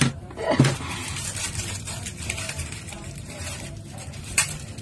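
Hands handling things at a white plastic bowl: light taps, scrapes and rustles, with two sharp knocks near the start and a louder sharp click about four and a half seconds in.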